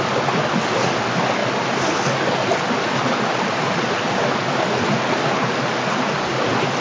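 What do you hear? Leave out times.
Mountain valley stream running steadily, an even rush of flowing water.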